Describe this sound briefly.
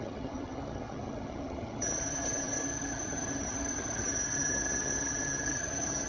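Elevator drive running as the lift travels between floors, heard from its Monarch NICE 1000 new integrated controller cabinet.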